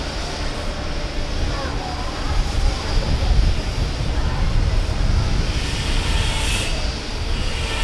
Manarola, vineyard path towards the city - view over the city
city ambience gliding over the hill.
Manarola, La Spezia, Italy, 5 September 2014, 14:12